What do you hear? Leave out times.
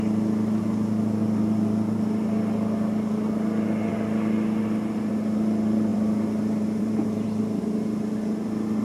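A steady, low droning hum with an even pitch.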